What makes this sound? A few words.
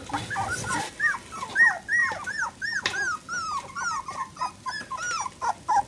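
puppy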